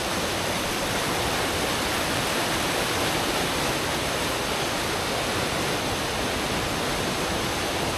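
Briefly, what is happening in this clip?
Fast river rapids rushing and churning over boulders: a loud, steady rush of water.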